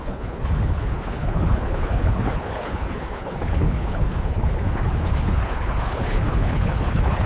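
Wind buffeting the microphone in uneven gusts over the rushing wash of waves along the shore.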